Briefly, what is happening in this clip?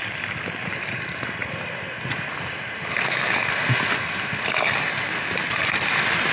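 Rice being tipped from a steel plate into a large pot of simmering biryani gravy over a wood fire: a soft steady hiss.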